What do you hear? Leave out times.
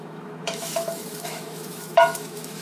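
A metal utensil clinking and scraping against cast iron cookware.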